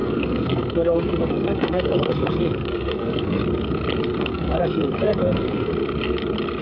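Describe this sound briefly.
Steady, muffled rush of wind and tyre noise picked up by a camera mounted on a mountain bike riding along a paved road, with short faint snatches of voice here and there.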